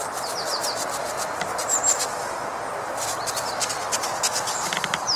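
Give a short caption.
A Eurasian red squirrel scrabbling up a person's jeans.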